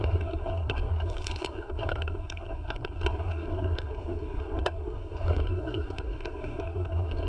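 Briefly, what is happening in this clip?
Wind buffeting the microphone with a steady low rumble, and water rushing and slapping around a small sailing dinghy under way in gusty wind. Frequent sharp ticks and knocks run throughout, and the noise swells louder a few times.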